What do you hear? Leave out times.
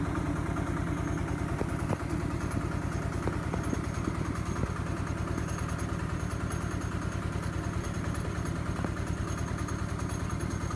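Single-cylinder diesel engine of a two-wheel walking tractor running steadily under load, belt-driving a small rice hulling mill.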